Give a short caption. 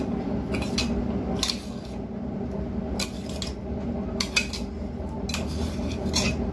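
A metal spoon scraping and clinking against a stainless-steel mixer-grinder jar and a small steel bowl, in irregular strokes, as ground spice paste is scraped out and mixed into poppy-seed paste.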